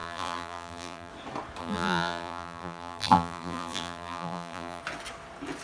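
Small knocks and clicks of red plastic cups and takeout boxes handled and set down on a wooden table, with one sharp click about three seconds in. A brief low vocal sound just after one and a half seconds in.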